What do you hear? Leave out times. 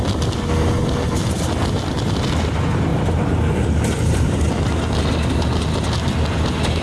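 Auto-rickshaw engine running steadily while riding at speed, with road and wind noise, heard from inside the open passenger cabin.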